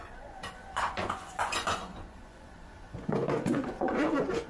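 Kitchen clatter: a quick string of short knocks and clinks in the first two seconds, then a busier patch of clatter, as vegetables and containers are handled while packing pickles.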